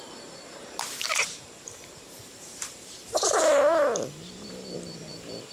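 Domestic cat vocalising: a short harsh burst about a second in, then about halfway through a louder wavering yowl that drops in pitch into a low growl.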